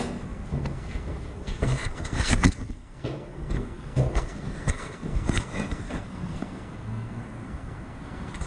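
Footsteps and irregular knocks on steel stair treads as someone climbs, over a steady low background rumble.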